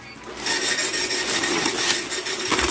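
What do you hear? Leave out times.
Supermarket checkout: a barcode scanner gives a few short beeps as items are scanned, over a plastic carrier bag rustling and goods being handled and packed.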